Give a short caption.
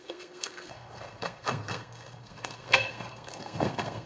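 Long cardboard box being opened and handled, its flaps and wrapping rustling and scraping as wrapped metal support legs are slid out. There are irregular small clicks throughout.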